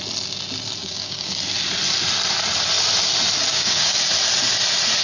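Butter sizzling in a hot non-stick frying pan with a rump steak laid in to fry. The sizzle grows louder about one and a half seconds in and cuts off suddenly at the end.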